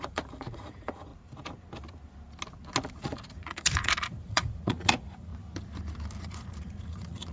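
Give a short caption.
Irregular small clicks and light knocks of a screwdriver working at a screw inside plastic dashboard trim, the tool tapping against the screw and the panel.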